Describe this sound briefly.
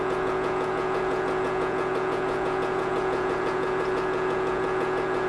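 Home-movie film projector running: a steady motor hum with the rapid fluttering clatter of film through the gate.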